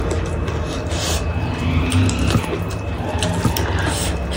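Close-miked chewing of rice and egg curry, with small wet mouth clicks and scattered soft ticks; near the end, fingers squish and mix rice and curry on the plate.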